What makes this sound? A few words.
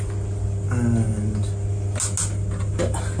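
clicks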